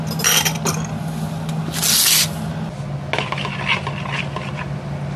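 Short scraping and rustling handling sounds as a spoon scoops tamarind sauce from a plastic bowl over a foil-lined tray. The loudest scrape comes about one and a half seconds in and a sharp click follows a second or so later, over a steady low hum.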